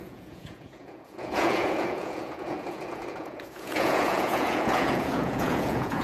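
Metal roll-up door of a storage unit being raised, a rough rattling noise that comes in about one and a half seconds in and gets louder from about four seconds.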